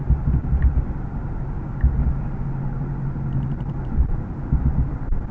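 An uneven low rumble with a steady low hum under it, and a few faint clicks about two-thirds of the way through.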